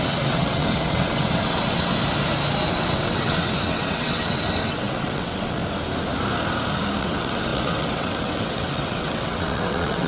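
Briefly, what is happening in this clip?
City street traffic, mostly motorcycles with a few cars, running along the road as a steady wash of engine and tyre noise.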